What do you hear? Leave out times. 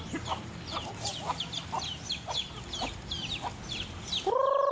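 Chickens feeding: five loud, short squawking calls.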